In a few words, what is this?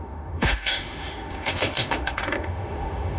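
rifle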